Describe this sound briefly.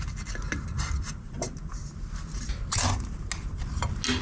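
Split wooden kindling sticks scraping and clacking as they are stacked inside a wood-burning stove.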